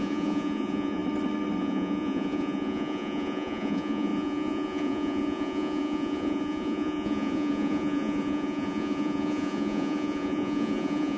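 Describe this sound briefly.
Antique 1893 Strube & Fils lathe running with a brass pen tube turning in the chuck while 1000-grit abrasive paper is held against it to give a matte finish, a steady mechanical hum with a light hiss.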